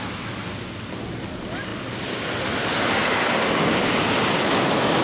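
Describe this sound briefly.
Ocean surf.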